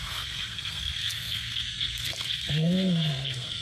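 Night chorus of frogs and insects, a steady high-pitched trilling. About three seconds in, one low call rises and falls in pitch over most of a second, louder than the chorus.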